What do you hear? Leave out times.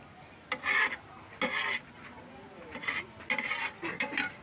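Slotted metal spoon stirring rice and water in a metal pot, in several short strokes of clinking and scraping against the pot.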